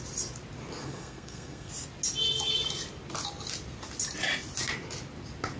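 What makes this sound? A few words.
handling noise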